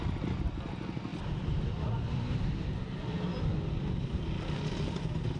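Motorcycle engine running close by, a rough low rumble that rises and falls in level.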